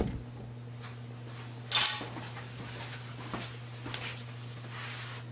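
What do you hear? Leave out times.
Camera handling noise: the camera is carried and set down.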